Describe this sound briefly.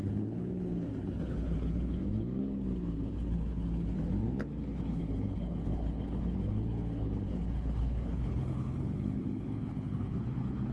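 A car engine being revved.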